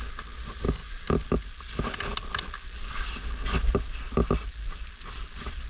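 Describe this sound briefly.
Wind rumble on an action camera's microphone, with scattered clicks, knocks and scrapes from a climber moving and handling gear.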